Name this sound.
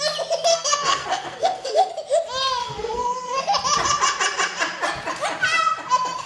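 baby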